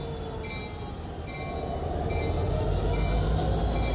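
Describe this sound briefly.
Norfolk Southern diesel-electric locomotive running past at close range, hauling covered hoppers.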